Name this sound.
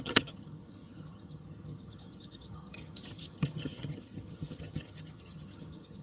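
scribbling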